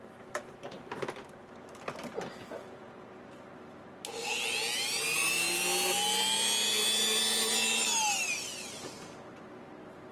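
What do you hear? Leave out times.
Cordless drill with a small twist bit drilling into a printed circuit board.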